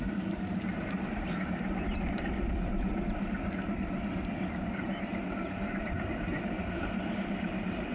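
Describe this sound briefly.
Twin WDM3A diesel-electric locomotives with ALCO 16-cylinder engines running steadily under load as they haul the train up a gradient, a low, even drone.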